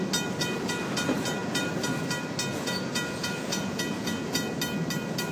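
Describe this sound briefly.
Empty covered grain hopper cars of a Union Pacific freight train rolling past close by.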